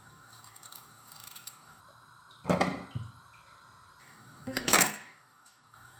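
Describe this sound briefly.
Scattered sharp knocks of a kitchen knife and vegetables on a wooden cutting board, with cut pieces set down on a plate, about nine knocks in all at uneven intervals. A faint steady hum runs underneath.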